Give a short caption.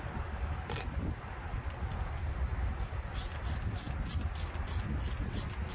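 Socket ratchet wrench clicking as bolts are worked loose, in three runs of quick, evenly spaced clicks.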